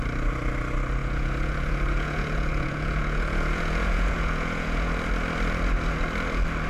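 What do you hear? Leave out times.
Sport quad bike's single-cylinder four-stroke engine running at cruising revs over a dirt track, its pitch rising and falling gently with the throttle, under a steady rushing noise.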